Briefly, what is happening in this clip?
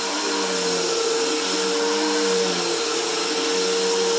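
Upright vacuum cleaner running continuously while it is pushed back and forth over carpet. It makes a steady whine with a rushing of air, and its lower hum shifts up and down in pitch with the strokes.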